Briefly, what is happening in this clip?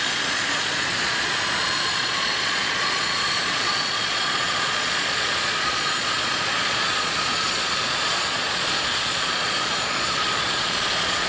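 Avro RJ85 turbines running steadily at ground idle: a constant high whine with several steady tones over an even rushing roar.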